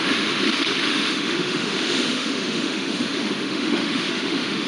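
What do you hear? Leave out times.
Debris flow of mud and rocks sliding over a road: a steady, heavy rushing noise with scattered sharp knocks of stones.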